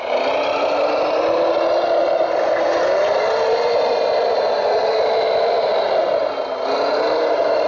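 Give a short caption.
Radio-controlled Volvo wheel loader working on gravel: a steady whining motor sound whose pitch dips and climbs back several times as it drives and works its bucket.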